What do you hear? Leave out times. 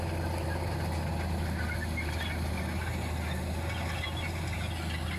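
A John Deere 7820 tractor's diesel engine runs steadily under load while it pulls a Horsch disc cultivator through stubble, growing louder as it passes close. The cultivator's discs and tines rattle and crackle as they work the soil.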